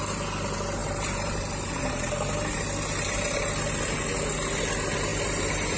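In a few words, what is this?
backhoe loader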